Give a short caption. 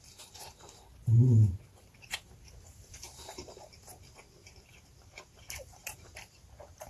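Close-up mouth sounds of a person eating cold jjajang instant noodles and gimbap: many wet chewing clicks and smacks.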